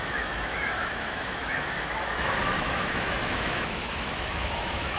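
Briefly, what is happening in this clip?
Steady rushing water and echoing hall noise of an indoor water park, from the lazy river and the water running down the slides.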